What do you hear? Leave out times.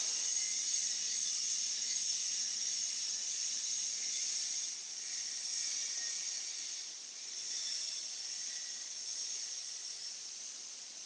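Loud, steady, high-pitched hiss from a portable CNC plasma cutting machine's torch.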